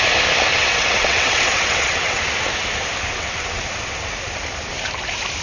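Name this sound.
sizzling pan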